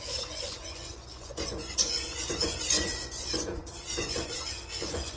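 Wire whisk stirring a sauce thickened with tapioca starch in a stainless steel pot, the wires scraping and clinking against the pot in a steady rhythm of about two to three strokes a second.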